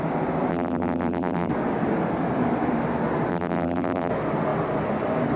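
Spray booth's ventilation fans running: a steady, loud rush of air with a low hum.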